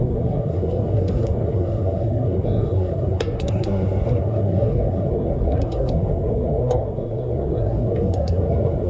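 Steady low rumble with a few sharp metallic clicks while an LS1 V8's crankshaft is turned over by hand at the harmonic balancer bolt, rotating the flexplate. There is a louder click about six and a half seconds in.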